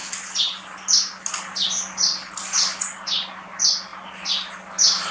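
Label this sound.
animal chirps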